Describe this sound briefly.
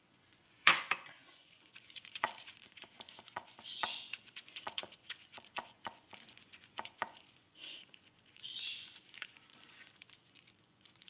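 Gloved hands smearing and rubbing a wet spice-and-tomato paste over a whole fish on a plate.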